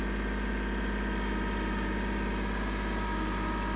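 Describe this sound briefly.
Compact tractor engine running at a steady speed while it drags a landscape rake through leaf litter and sticks, the tines scraping the debris.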